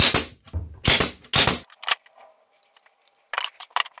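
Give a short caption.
Handling noise of wooden board pieces: knocks, taps and scraping as they are picked up, shifted and set down on a workbench.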